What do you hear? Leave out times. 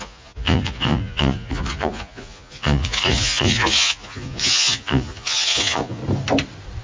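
Wooden mallet striking a steel chisel to chop a mortise in a timber beam.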